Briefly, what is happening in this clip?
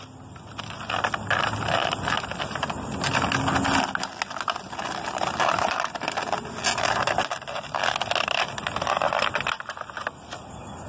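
Cardboard window box and clear plastic tray of a vinyl toy figure being opened by hand: irregular crinkling, crackling and scraping of plastic and cardboard, in bursts with short pauses.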